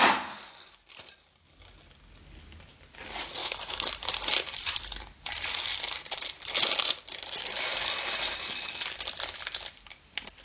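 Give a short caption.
Small plastic zip-lock bags crinkling as they are handled and pulled open.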